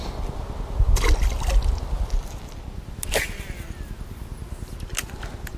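A perch being handled and let go at the water's edge: a few sharp clicks and knocks from the tackle and hands, and a small watery splash, over a low rumble.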